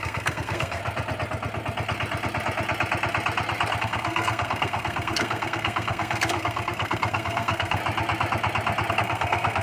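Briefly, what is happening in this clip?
VST Shakti 130 DI power tiller's single-cylinder diesel engine running steadily with a fast, even beat while its rotary tiller works the soil.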